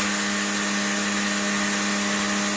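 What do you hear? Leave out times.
Takara Europa 130-bar high-pressure washer running: a steady motor and pump hum over the hiss of the water jet hitting concrete paving.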